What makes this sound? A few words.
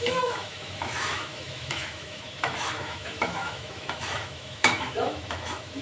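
frying food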